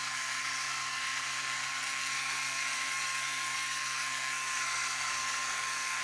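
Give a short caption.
Black & Decker electric drill running steadily, its bit grinding slowly through the bottom of a glazed ceramic flower pot under light pressure.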